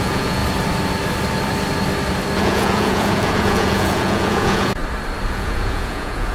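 John Deere X9 1100 combine harvester running in the field: a steady, loud mix of engine and threshing-machinery noise with a faint whine. The sound changes abruptly about five seconds in, then drops much quieter near the end.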